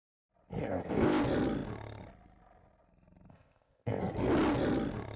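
The MGM lion roar, heard twice about three seconds apart. Each roar starts loud and trails off over a second or two.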